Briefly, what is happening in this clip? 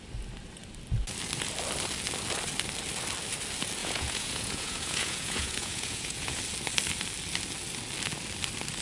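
Seasoned meat sizzling as it fries.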